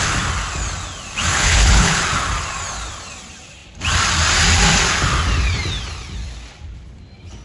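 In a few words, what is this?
electric drill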